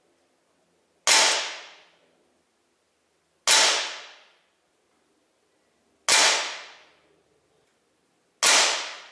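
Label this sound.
air pistol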